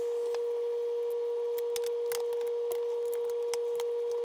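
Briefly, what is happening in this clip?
Small clicks and taps of a wooden rolling pin and a plastic cookie cutter handled on a granite countertop.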